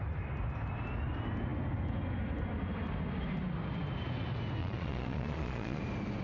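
Boeing C-17 Globemaster III military jet transport flying low overhead, with the steady roar of its four turbofan engines. A high whine over it rises slightly, then falls as the jet passes.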